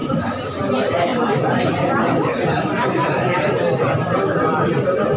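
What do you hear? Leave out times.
Several voices talking over one another: steady murmur of indistinct chatter in a room.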